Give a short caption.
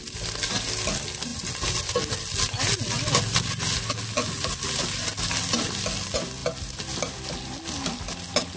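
Pâté frying in hot oil in a stainless steel pot, sizzling steadily, while a metal spoon scrapes and clinks against the pot as the slices are mashed and stirred.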